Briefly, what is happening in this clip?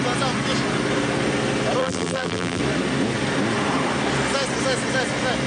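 Sportbike engine revving hard and held high, its pitch wavering up and down.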